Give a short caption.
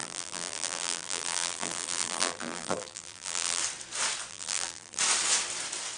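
Plastic bubble-wrap bag crinkling and rustling as it is handled and pulled off a radio transmitter.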